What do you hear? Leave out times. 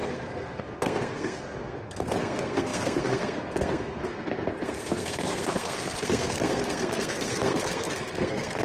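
Fireworks going off all across a city: a dense, continuous mix of bangs and crackling from rockets and firecrackers, near and far.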